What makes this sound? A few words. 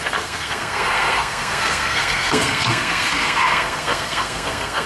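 felt-tip pen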